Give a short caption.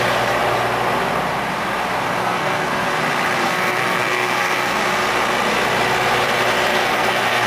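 Takeuchi FR-series zero-tail-swing mini excavator's diesel engine running steadily while the machine slews and works its boom and bucket.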